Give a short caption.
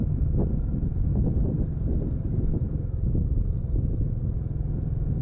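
Motorcycle engine running steadily at low speed.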